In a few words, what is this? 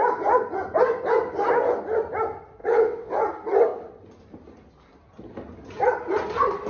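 dog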